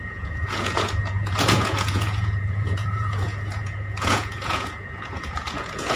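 Crinkly plastic potato-chip bags being handled and lifted out of a cardboard box, in a few short crackling rustles.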